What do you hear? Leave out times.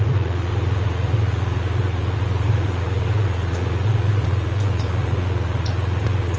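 Steady low hum, the loudest sound, over a soft even sizzle of semolina gulab jamun dough balls frying in hot oil, with a few faint ticks from the oil.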